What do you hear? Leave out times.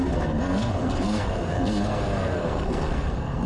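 Dirt bike engine revving up and falling back over and over as the rider opens and closes the throttle while riding a supercross track.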